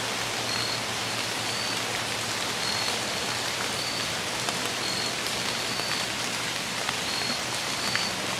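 Steady rain falling on the forest leaves, with scattered drop ticks. A faint, short high note repeats about once a second throughout.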